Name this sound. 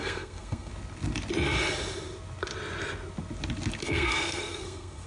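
breathing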